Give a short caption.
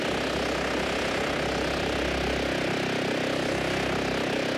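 Loud, harsh, machine-like noise with a dense rattling buzz.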